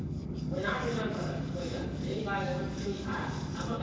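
Distant, indistinct speech in a large hall, over a steady low hum.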